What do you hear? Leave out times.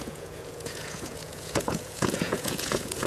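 Hands sifting and raking through loose potting soil in a wheelbarrow, an irregular crumbling rustle with scattered small crackles.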